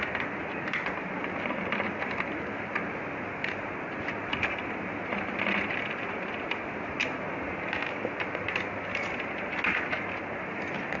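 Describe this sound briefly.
Scattered light clicks and taps of small metal and plastic parts being handled and unscrewed inside an opened projector, over a steady hiss.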